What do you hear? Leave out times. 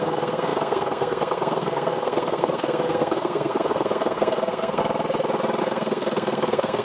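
1990 KTM LC4 600's single-cylinder four-stroke engine idling steadily on its first run after at least two years unused, with its silencer removed. Its speed wanders slightly a few times.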